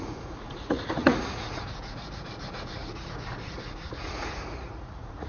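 Paste wax being rubbed by hand into a cherry board with a small pad: soft, faint back-and-forth scrubbing on the wood. About half a second in come three or four short sharp knocks, the loudest sounds.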